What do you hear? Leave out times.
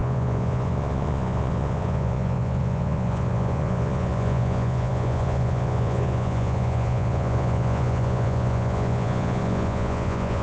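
Piper PA-28 Cadet's four-cylinder engine and propeller droning at reduced power on final approach, heard from inside the cockpit.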